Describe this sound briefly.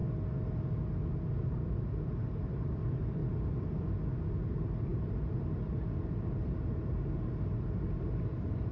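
Steady roar inside an Airbus A220 cabin in flight: airflow and its Pratt & Whitney PW1500G geared turbofan engines, with a steady droning tone underneath.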